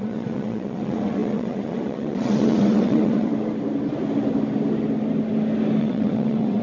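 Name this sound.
engine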